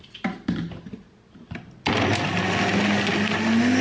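A few light knocks and clicks, then about two seconds in a countertop blender starts suddenly and runs loud, its motor tone rising as it speeds up while it blends berries and banana into a smoothie.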